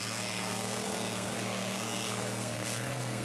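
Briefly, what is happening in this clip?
Lifted mud trucks' engines running hard through a mud pit, one truck after another. The engine note holds steady for long stretches.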